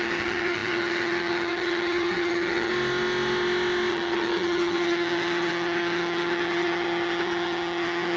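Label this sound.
tractor engine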